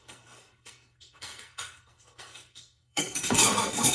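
Light taps and clinks of dishes being handled while washing up, then about three seconds in a sudden, much louder clatter of dishes and cutlery.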